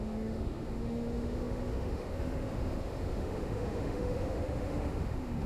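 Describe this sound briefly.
Motorcycle engine running steadily at road speed under rumbling wind and road noise.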